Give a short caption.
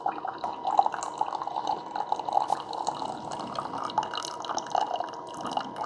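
Hamilton Beach Scoop single-serve coffee maker brewing: a thin stream of hot coffee trickling and splashing into a glass mug, with a faint steady pump hum underneath.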